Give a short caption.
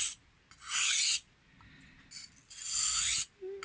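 Carving knife blade drawn across a wet whetstone in edge-trailing, stropping-type polishing strokes.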